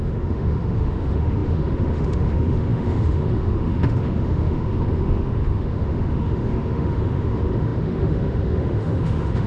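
Steady engine and tyre rumble inside a vehicle's cab driving along a dirt road.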